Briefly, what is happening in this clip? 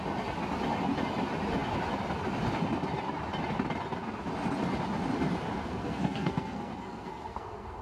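Diesel-hauled Indian Railways express train passing at speed.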